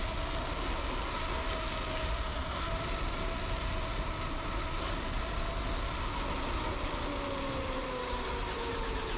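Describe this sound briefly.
Mountain bike rolling fast downhill, with heavy wind rumble on the helmet camera's microphone.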